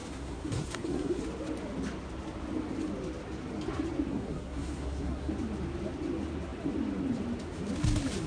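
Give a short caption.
Berlin short-faced tumbler pigeons cooing in repeated low warbling phrases.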